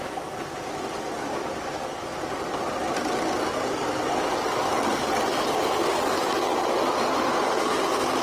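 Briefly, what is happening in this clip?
Six-coach model DART electric train running on model railway track: a steady whirring of its motor and wheels on the rails that grows louder as it comes closer.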